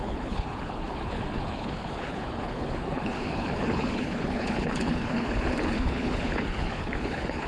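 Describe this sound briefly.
Mountain bike rolling down a dusty dirt singletrack: steady tyre and trail noise with rattles and clicks from the bike, and wind buffeting the microphone.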